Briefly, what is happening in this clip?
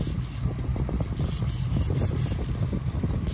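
Wind buffeting the microphone: a loud, low, uneven rumble with gusty crackling.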